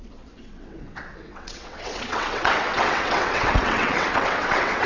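Audience applauding: a few scattered claps about a second in, swelling into steady applause from about two seconds in. A single low thump about halfway through.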